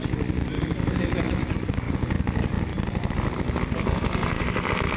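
Low-flying Bell UH-1 Huey-type military helicopter passing, its two-bladed main rotor beating in a loud, rapid, steady pulse.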